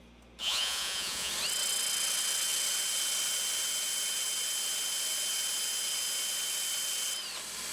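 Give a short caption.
A few faint clicks as a cordless drill's chuck is tightened on a steel pin.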